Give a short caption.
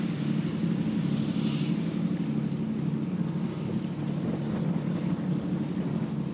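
A boat engine runs with a steady low drone, while wind buffets the microphone.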